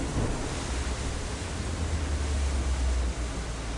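Rinker 296 Captiva bowrider underway: a steady rush of wind and water over a deep rumble from the hull and engine.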